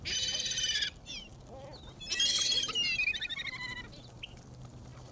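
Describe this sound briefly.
Gulls calling.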